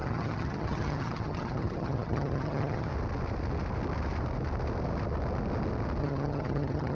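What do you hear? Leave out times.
Steady wind rush and buffeting on the microphone of a motorcycle riding at road speed, with the bike's engine and tyre noise blended underneath.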